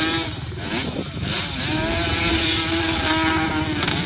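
ATV engine running while riding, its pitch falling and rising as the throttle is eased and opened.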